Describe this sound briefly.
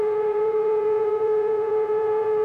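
A 20-inch prototype toroidal whistle blowing a loud, steady tone at about 430 Hz with a string of overtones. It is heard from about 500 feet away through a small handheld dictating tape recorder.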